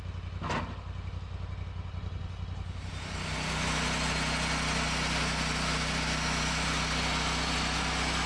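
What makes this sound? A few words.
sawmill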